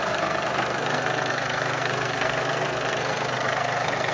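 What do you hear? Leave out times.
Yanmar US330 tractor's diesel engine idling steadily.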